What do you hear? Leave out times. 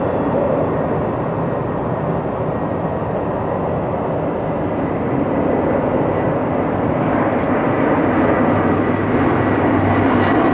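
Airbus A321-111 airliner on final approach to landing.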